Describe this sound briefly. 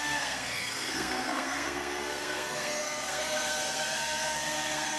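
Aeolus 50 radio-controlled helicopter in aerobatic flight: its two-stroke nitro glow engine and rotor running hard, the engine note repeatedly dipping and climbing as the manoeuvres load and unload it.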